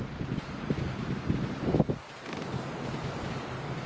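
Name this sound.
wind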